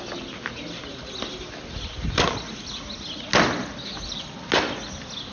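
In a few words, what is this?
whip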